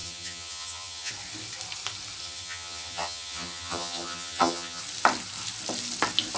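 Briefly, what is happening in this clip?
Chopped onion, garlic and green chilli sizzling in hot oil in a kadai, with a steady hiss, while a wooden spatula stirs them, scraping and knocking against the pan.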